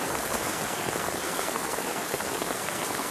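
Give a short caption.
Heavy rain falling steadily.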